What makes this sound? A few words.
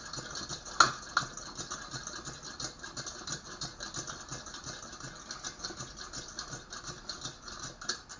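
lantern pump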